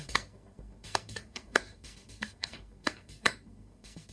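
Hands tapping together: fingertips and palms meeting in about a dozen quiet, irregular slaps.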